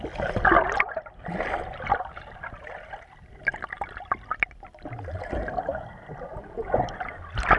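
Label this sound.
water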